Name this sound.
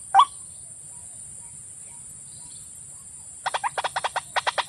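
watercock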